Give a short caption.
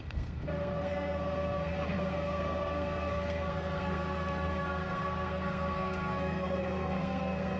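Large mobile crane's engine and hydraulics working as it swings a precast concrete culvert section: a steady low hum under a whine of several tones.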